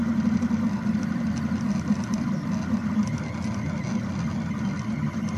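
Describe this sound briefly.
Cherry Pi IIIS delta 3D printer's stepper motors whirring and buzzing in shifting low tones as the print head moves around a gear print.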